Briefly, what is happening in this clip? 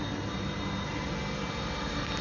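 Spark-eroding wire-cut machine running while its wire cuts thin brass sheet: a steady mechanical hum and hiss.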